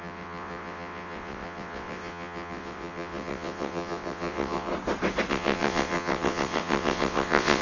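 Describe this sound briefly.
Steam locomotive hauling a passenger train, its rapid, even exhaust beats building steadily from faint to loud as it approaches.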